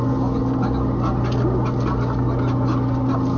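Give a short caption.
A crab fishing boat's engine running with a steady low drone, with scattered faint clicks and knocks from the gear and crabs being handled on deck.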